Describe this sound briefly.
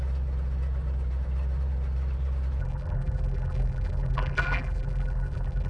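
Side-loader log truck's engine idling steadily.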